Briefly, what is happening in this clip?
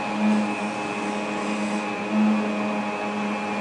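Electric blender motor running steadily at one speed.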